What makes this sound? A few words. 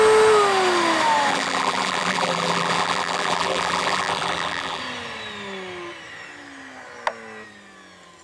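router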